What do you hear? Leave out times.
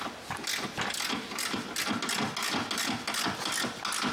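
Ratchet wrench clicking in quick back-and-forth strokes while working out a rusted bumper screw that turns stiffly.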